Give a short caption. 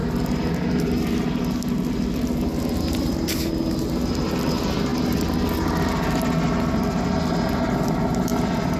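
Helicopter overhead, a steady drone whose tone slowly swirls and sweeps as it circles.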